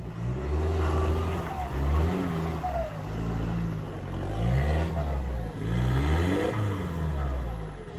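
A 4x4's engine revving up and down over and over, its pitch rising and falling several times.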